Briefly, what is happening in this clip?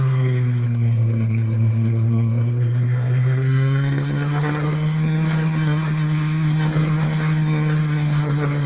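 2003 Kawasaki Z1000's inline-four engine heard from the bike itself, with wind rushing past.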